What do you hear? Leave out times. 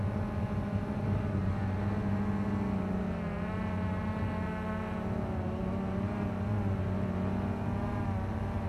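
Cheerson CX-20 quadcopter's motors and propellers buzzing steadily, recorded by the camera on board, with the pitch wavering slightly as the drone holds low over the ground.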